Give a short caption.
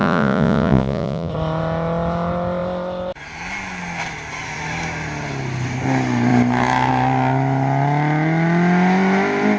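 Historic rally cars driven hard through hairpin bends one after another.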